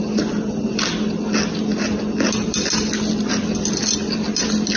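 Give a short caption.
Small clicks and clinks of a plate and food being handled by hand, as flatbread is picked up and pulled apart.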